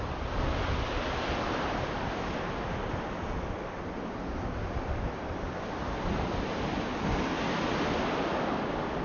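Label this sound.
ocean waves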